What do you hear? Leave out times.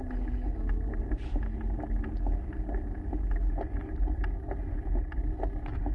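Steady low rumble of wind and road vibration on a moving bicycle's camera, with frequent small ticks and rattles from the bike over the rough road surface.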